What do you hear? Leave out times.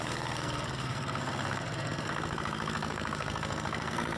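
A tractor engine running steadily under load. Its note changes abruptly several times as the revs or the load shift.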